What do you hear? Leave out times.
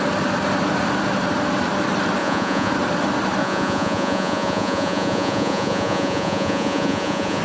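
Belt-driven industrial centrifugal blower running steadily, drawing moist air from a humidifier: a loud, even rush of air with a few steady hums from the motor and fan.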